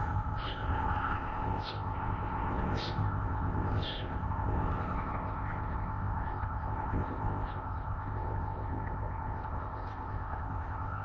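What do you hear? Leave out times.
Steady low rumble with a constant mechanical hum.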